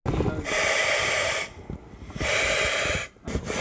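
A person breathing heavily through a hazmat suit's air mask: two long, hissing breaths of about a second each, then a shorter one near the end.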